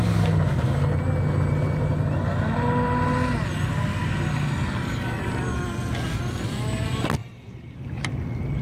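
Feilun FT012 brushless RC speedboat running out across the water, a steady motor drone with pitch that glides up and down. A single sharp, loud click about six and a half seconds in, after which the motor sound is cut off.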